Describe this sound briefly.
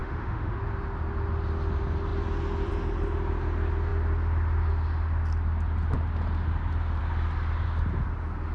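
The 2024 Cadillac CT5-V's twin-turbo 3.0-litre V6 running steadily, heard from the driver's seat: an even low hum at a constant pitch with no revving.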